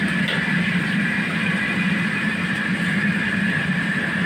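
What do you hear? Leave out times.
A whole grouper deep-frying in a wok of hot oil, sizzling steadily, over the steady roar of a commercial wok burner with a high whine running through it.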